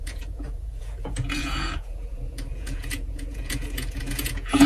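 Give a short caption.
Industrial sewing machine stitching through a fabric bag in a series of short runs, stopping and starting as the fabric is guided.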